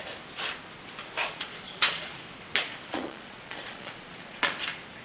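Masking tape being pulled off the roll and pressed down over openings on an engine, heard as a string of short, irregular rips and crinkles.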